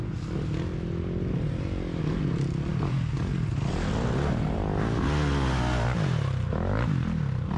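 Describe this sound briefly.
Dirt bike engines running loud, repeatedly revving up and dropping back as several bikes ride past close by on a muddy trail.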